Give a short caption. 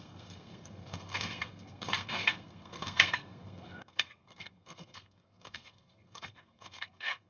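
Knife chopping a bunch of mustard greens on a cutting board: a steady run of quick, crisp cuts through stalks and leaves.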